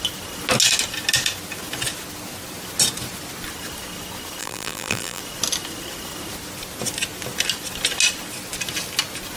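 Plastic multimeter case parts and small plastic jack inserts being handled and set down, giving scattered light clicks and taps. The sharpest click comes about half a second in, and a quick run of taps comes near the end.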